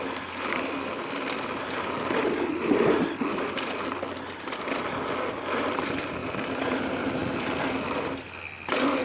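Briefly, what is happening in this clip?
Mountain bike riding fast over a dirt singletrack trail: a steady rush of tyre and riding noise, with many small clicks and rattles from the bike over bumps.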